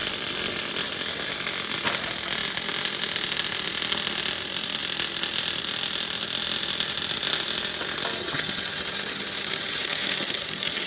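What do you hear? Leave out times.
A few faint clicks.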